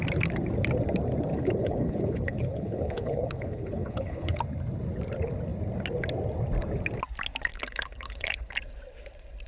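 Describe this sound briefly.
Turbulent brook water and bubbles churning around a GoPro held underwater, heard through its waterproof housing.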